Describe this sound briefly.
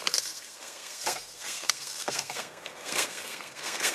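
Dry fallen leaves rustling and crunching underfoot as a stick is handled.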